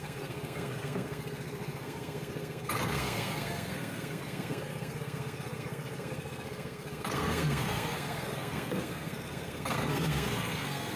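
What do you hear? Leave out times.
Vespa Primavera automatic scooter's single-cylinder four-stroke engine running steadily.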